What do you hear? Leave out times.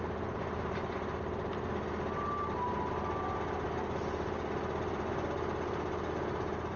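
Diesel railcars idling at a station.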